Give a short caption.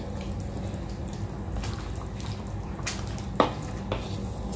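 Pork dinuguan bubbling in a metal wok while a wooden spoon stirs it.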